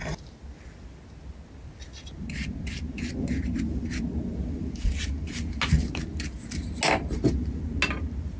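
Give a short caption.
Metal parts of a Record No 50 combination plane being handled and fitted together by hand.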